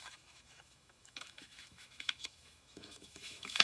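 Cardstock panels being handled on a table: faint paper rustles and a few light taps, the sharpest just before the end.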